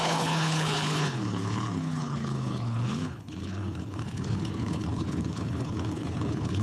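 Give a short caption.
Lifted square-body Chevrolet pickup's gasoline engine at full throttle pulling a sled.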